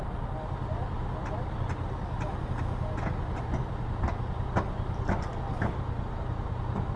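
Yamaha Tracer 900's three-cylinder engine idling steadily at a standstill, with a few light clicks.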